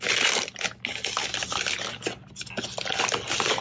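Plastic wrapping crinkling and rustling as a remote controller is pulled out of its protective bag by hand. It is loudest about half a second in, followed by many small crackles, over a faint steady hum.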